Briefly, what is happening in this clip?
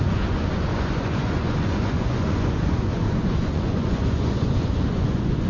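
Rough surf washing and breaking on a beach, with wind rumbling on the microphone: a steady, loud noise without pause.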